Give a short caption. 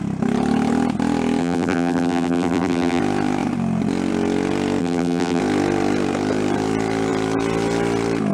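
Small Honda 50cc single-cylinder four-stroke engine of a mini trail bike under way, its pitch rising and falling again and again as the throttle is opened and eased off.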